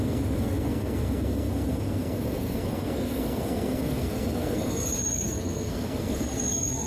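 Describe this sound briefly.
Diesel-hauled passenger train pulling into the station.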